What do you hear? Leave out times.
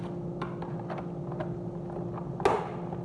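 Plastic food containers being handled and set down on a freezer shelf: a few light plastic clicks and taps.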